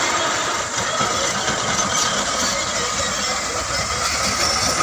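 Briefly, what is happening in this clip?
Steady engine noise of diesel dump trucks and machinery working in a quarry, with a faint steady high tone.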